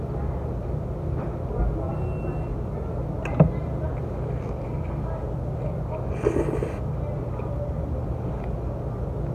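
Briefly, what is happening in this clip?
A person eating French fries by hand and chewing, over a steady low hum.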